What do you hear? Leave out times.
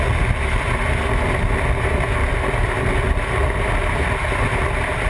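Motorcycle cruising at a steady highway speed: its engine running at constant revs under a steady rush of wind and road noise.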